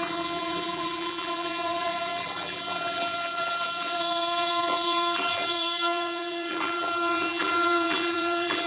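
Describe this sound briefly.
CNC router spindle running with a steady high whine while its bit carves a relief pattern into a wooden door panel, with a hiss of cutting over it.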